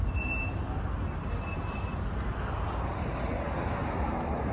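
Steady outdoor road-traffic noise, a continuous low rumble with a hiss above it.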